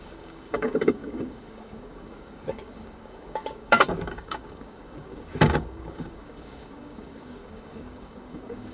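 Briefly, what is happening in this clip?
Metal cookware clattering on a camping gas stove.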